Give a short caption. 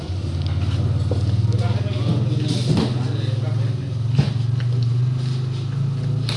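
A steady low hum with faint voices in the background.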